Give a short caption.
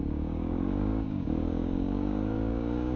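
Yamaha WR155R's single-cylinder four-stroke engine accelerating through the gears. Its pitch climbs in each gear.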